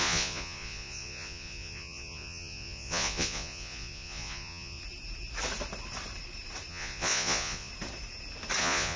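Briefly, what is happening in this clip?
Steady high-pitched insect chorus made of a few constant shrill tones, with a handful of short sharp knocks scattered through it.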